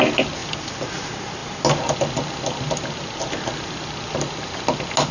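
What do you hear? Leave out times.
A few small sharp clicks and taps as a metal C-clip is worked onto the spur gear shaft of an RC truck with a small tool.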